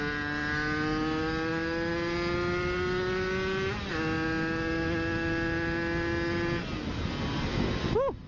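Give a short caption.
Yamaha RX-King 135 cc two-stroke single on an aftermarket exhaust, heard from the rider's seat under way.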